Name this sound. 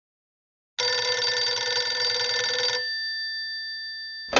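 telephone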